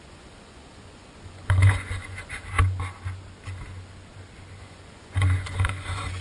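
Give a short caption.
Crunching and rustling of dry fallen leaves in two bursts.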